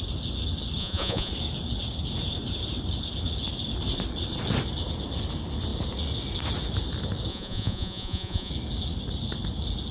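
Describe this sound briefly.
A steady chorus of night insects, a continuous high trill that never lets up, over a low steady rumble. A few sharp clicks stand out.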